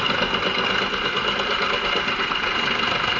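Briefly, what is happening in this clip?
JENZ HEM 593-R truck-mounted wood chipper running under load, chipping poplar trunks and blowing the chips out of its chute: a loud, steady machine drone.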